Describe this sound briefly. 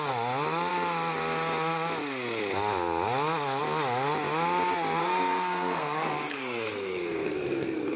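Two-stroke 3800-class chainsaw fitted with a 5200 carburetor, cutting through a tree trunk. The engine pitch repeatedly sags as the chain loads up in the wood and climbs back as it frees.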